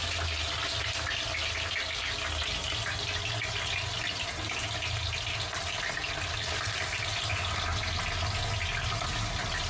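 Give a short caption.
Banana slices deep-frying in hot oil in a kadai.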